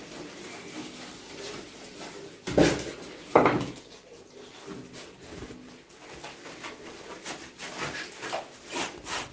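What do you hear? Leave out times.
Sponge scrubbing back and forth over newly laid glazed ceramic wall tiles.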